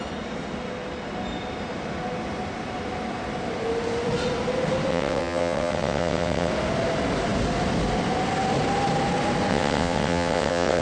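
JR West 681 series electric multiple unit pulling away from a station platform. A steady electrical hum gives way, about three and a half seconds in, to a whine that rises steadily in pitch from the inverter-driven traction motors as the train accelerates. The rumble of the passing cars grows louder at the same time.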